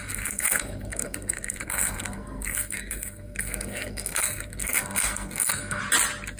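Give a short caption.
Plastic twisty puzzle made of coloured balls being turned by hand: irregular runs of small plastic clicks and rattles as its layers are twisted.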